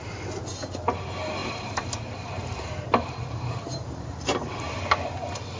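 Lawn mower blade and crankshaft being turned slowly by hand, with light rubbing and a handful of scattered clicks from the blade and engine.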